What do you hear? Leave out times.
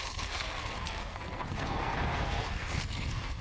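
Mountain bike descending loose rocky gravel, heard through an action camera: a steady rush of wind on the microphone with the tyres crunching over stones and the bike rattling.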